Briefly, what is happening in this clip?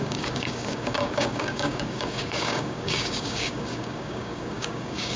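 A sheet of origami paper being folded and creased by hand: crinkling and rustling, with many short, sharp scratches as fingers run along the creases, in bursts with short pauses between.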